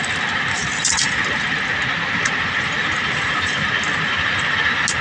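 Dry twigs and brush crackling as a hand works through them, with a few sharp snaps about half a second in and one more near the end, over a steady high-pitched hum.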